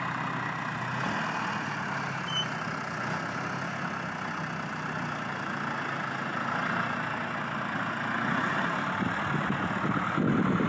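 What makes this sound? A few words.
tractor engine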